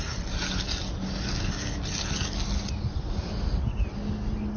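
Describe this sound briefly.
Steel hand edger scraping along the edge of freshly poured wet concrete, in repeated strokes.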